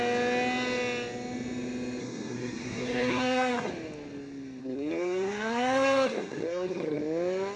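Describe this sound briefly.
Ski-Doo snowmobile engine pulling through deep snow under changing throttle.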